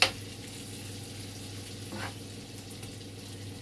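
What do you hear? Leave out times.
Chicken sizzling in a frying pan in a thin flour-and-water sauce that is boiling down, lifting the browned bits off the pan, while a utensil stirs and scrapes.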